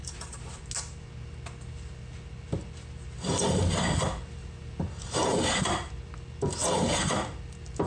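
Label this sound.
rasp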